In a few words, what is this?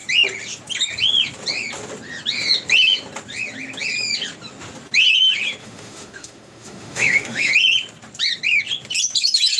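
lovebird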